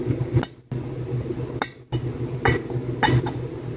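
A hobby knife's metal tip tapping and scraping on a drop of water frozen solid on a Peltier module's ceramic plate: a handful of light, sharp clicks spread over a few seconds, over a faint steady hum.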